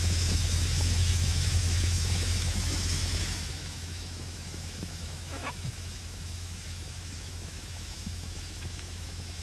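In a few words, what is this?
pressure cooker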